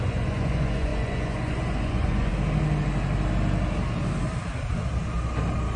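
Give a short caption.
Telehandler engine running steadily as the machine drives and turns, a continuous low hum.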